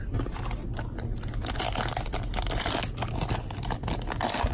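Foil wrapper of a 2019 Upper Deck X-Files trading card pack crinkling and tearing as it is opened by hand, in bursts about two seconds in and again, loudest, near the end.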